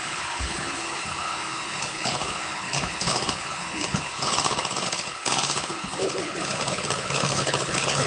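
Electric hand mixer running at a steady speed, its motor whining as the beaters churn through cookie dough of butter, sugar and a freshly added egg, with the beaters knocking against the bowl now and then.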